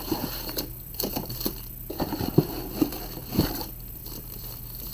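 Foil trading-card pack wrapper crinkling as it is peeled open by hand, with cards and packs being handled: faint scattered rustles and soft taps.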